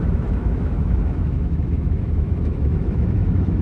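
Automatic car wash machinery working over the car, heard from inside the cabin: a steady low rumble with foam and water on the windshield.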